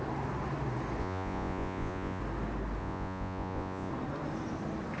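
Steady city street traffic: road vehicles running and passing with a continuous low rumble.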